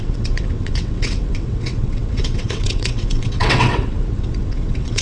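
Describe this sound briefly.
Light, irregular clicks and clinks of large plastic and shiny demonstration rings being handled and linked together by hand into a cable chain.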